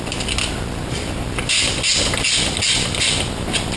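Trigger spray bottle squirting water in quick pumps: a few faint ones at first, then a run of about six strong squirts, roughly three a second, each a short hiss with the click of the trigger, while tint film is wetted.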